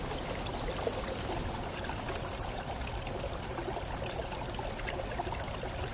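A steady, faint trickling, water-like noise, with a brief high-pitched chirp and a few clicks about two seconds in.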